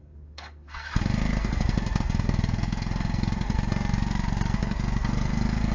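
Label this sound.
paramotor engine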